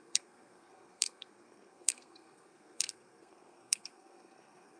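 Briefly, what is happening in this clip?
Sharp, irregular clicks and taps from a pearl mussel being handled and opened.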